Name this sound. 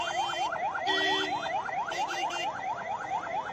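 police siren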